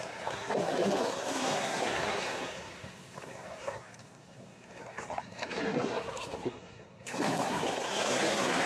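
Water washing and lapping at the shore, rising and falling in surges, with a loud rush starting about seven seconds in.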